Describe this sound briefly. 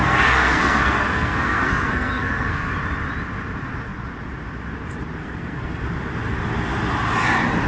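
Road traffic: cars passing at intervals over a steady background hum. The loudest pass.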